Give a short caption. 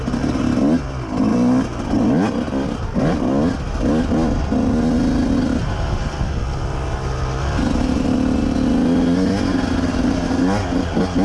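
Dirt bike engine under way, revving up and down over and over as the throttle is opened and rolled off, with frequent short dips in between.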